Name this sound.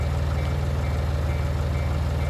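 engine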